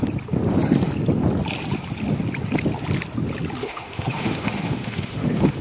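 Water splashing and sloshing in a river, with wind buffeting the microphone in an irregular low rumble.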